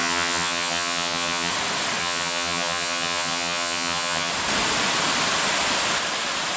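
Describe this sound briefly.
Steady rush of flowing water from the small cascade of Nomizo Falls and the shallow stream below it, with a few sudden steps in loudness.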